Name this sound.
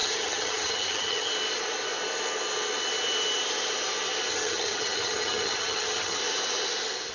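power saw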